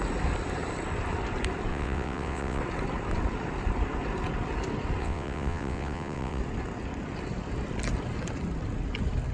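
Wind buffeting the phone's microphone, with the rumble of steady movement over asphalt and a few faint clicks.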